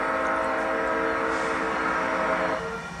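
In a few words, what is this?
train horn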